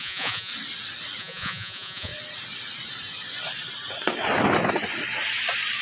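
Nitto Kohki MEDO LA-45C linear-piston air pump running, giving a steady airy hiss. A brief louder rustle comes about four seconds in, and a low steady hum follows it.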